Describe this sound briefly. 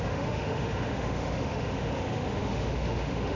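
Steady low background hum with a faint even hiss, without any distinct knocks or clicks.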